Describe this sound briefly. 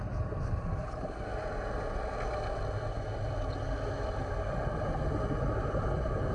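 Steady mechanical drone of machinery heard underwater during ship hull cleaning.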